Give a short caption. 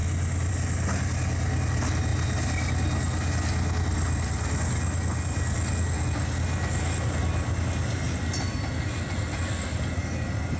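Freight train approaching and passing over a level crossing.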